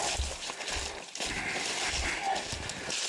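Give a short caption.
Footsteps crunching and rustling through deep dry leaf litter, with several dull thuds of feet landing.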